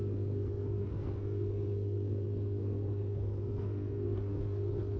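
A small fishing boat's outboard motor running steadily at trolling speed, an even low hum with no change in pitch.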